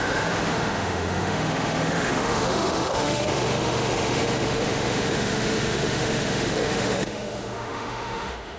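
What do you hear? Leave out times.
Chinese mini skid steer's engine running under hydraulic load while lifting a heavy pallet near its maximum capacity. Its pitch sags and recovers several times as the lift arms take the weight.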